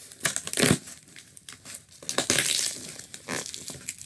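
Hands digging through polystyrene packing peanuts in a cardboard shipping box: irregular rustling and crunching with sharp clicks, and louder bursts just before the first second and again about two and a half seconds in.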